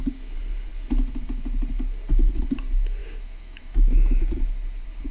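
Typing on a computer keyboard: quick runs of keystrokes in several short bursts with brief pauses between them.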